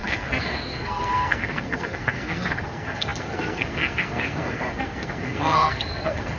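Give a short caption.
A small flock of domestic geese honking on the water. There are several separate honks.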